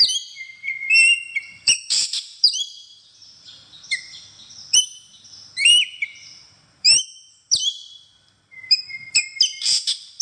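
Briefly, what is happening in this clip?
Drongo singing: a rapid, varied run of short whistled notes that swoop up and down, with sharp clicks among them and brief pauses between phrases.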